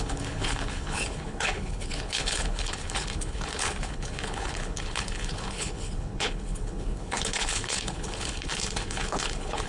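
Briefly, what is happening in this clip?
Blocks of yellow-dyed gym chalk (magnesium carbonate) crushed and crumbled in the hands.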